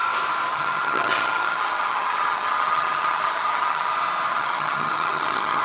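A small electric motor whirring steadily with a high hum.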